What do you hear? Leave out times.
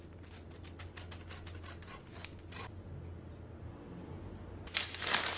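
A long kitchen knife cutting through a baked cocoa sponge sheet on parchment paper: light scraping knife strokes.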